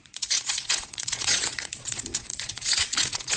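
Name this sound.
booster pack wrapper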